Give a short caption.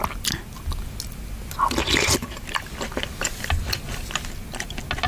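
Close-miked mouth sounds of someone eating mung bean porridge: wet chewing and lip smacks in a dense run of quick clicks.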